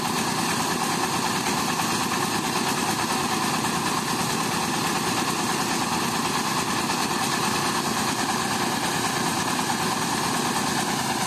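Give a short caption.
Engine-driven mobile rice mill running steadily while milling rice: a loud, continuous mechanical drone that holds an even level throughout.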